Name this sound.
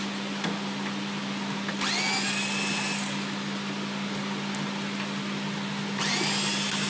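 cordless screwdriver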